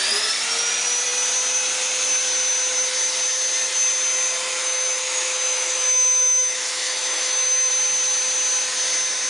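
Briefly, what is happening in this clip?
Electric rotary carving tool with a pointed burr.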